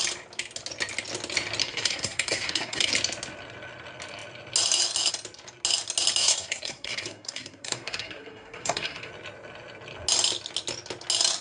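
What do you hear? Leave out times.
Marbles rolling and clattering down a wooden marble run: a steady rolling rumble over wooden track with rapid clicks and knocks as they drop through the wooden blocks.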